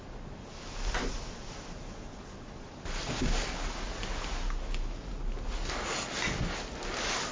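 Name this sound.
cordless drill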